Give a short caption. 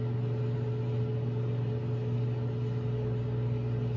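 Samsung microwave oven running.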